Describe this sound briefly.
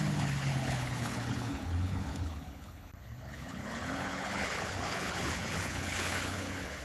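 Off-road 4x4 engines revving hard through a deep mud pit, the pitch rising and falling with the throttle over a wash of churning tyre and mud noise.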